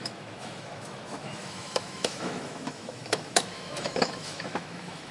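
Sharp clicks and knocks of metal parts being handled as connecting rods are fitted to a BMW R 1200 GS crankshaft, five or six of them bunched in the middle, over a steady factory hum.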